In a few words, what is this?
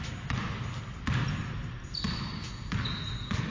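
basketball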